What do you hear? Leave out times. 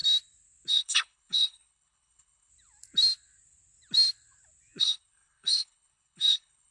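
Grey francolins (teetar) calling.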